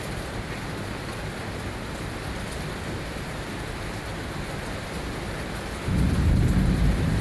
Beitou - Thunderstorm
Thunderstorm, Sony PCM D50 + Soundman OKM II
4 June 2013, 12:25